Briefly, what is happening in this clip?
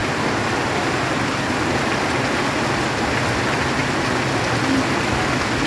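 Heavy rain falling steadily on trees, banana leaves and vegetation: a dense, even hiss of rain with no let-up.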